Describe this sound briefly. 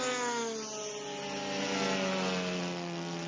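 Radio-controlled model warbird plane's engine running at high revs as it flies past.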